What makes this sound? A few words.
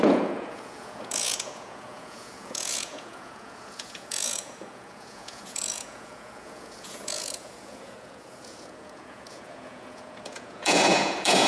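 impact wrench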